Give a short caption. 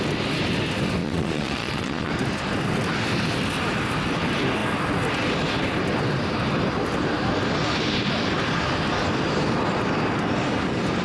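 Fixed-wing aircraft engine noise, loud and steady.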